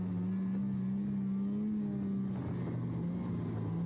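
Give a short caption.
A 1999 Polaris trail snowmobile's two-stroke engine running under way at a steady pitch.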